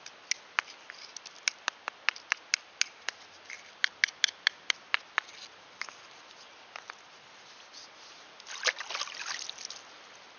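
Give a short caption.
A sandstone hammerstone knapping the edge of a slate piece.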